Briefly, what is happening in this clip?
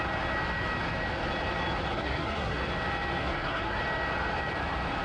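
Airbus A321 jet airliner landing, its engines running with a steady whine over a low rumble.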